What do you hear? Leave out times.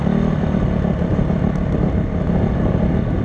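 Honda CRF250 dirt bike's single-cylinder four-stroke engine running under load.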